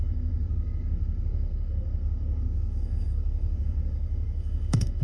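A steady low rumble, with two sharp knocks about half a second apart near the end.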